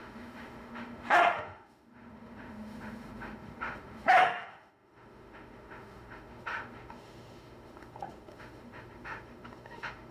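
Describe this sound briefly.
Siberian husky barking at a hand approaching her.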